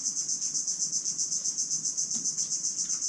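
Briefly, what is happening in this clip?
Steady, loud, high-pitched insect chorus, buzzing with a rapid pulse, with a few light clicks scattered through it.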